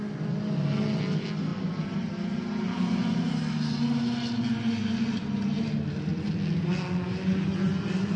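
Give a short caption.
A pack of compact stock cars racing on a short oval, several engines running together, their pitch rising and falling over and over as the cars accelerate and lift for the turns.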